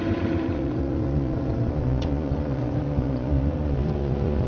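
Yamaha VMAX outboard motor running on a bass boat, a steady hum with wind rumbling on the microphone.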